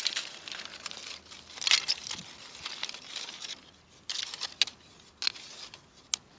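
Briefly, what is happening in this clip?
Dry plant stems, stones and a fabric bag handled as instruments for an improvisation: irregular crackling, rustling and scraping in short bursts, with sharp clicks.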